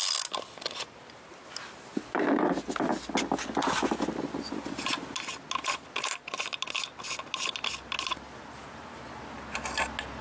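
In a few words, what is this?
ratchet wrench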